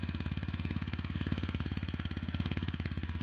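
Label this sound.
motorcycle exhaust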